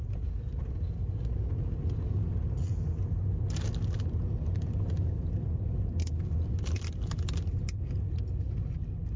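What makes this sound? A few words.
car interior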